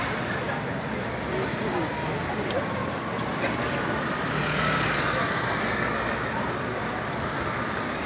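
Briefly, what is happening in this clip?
Busy city street ambience: a steady wash of traffic noise mixed with the indistinct chatter of many people, with no single voice standing out.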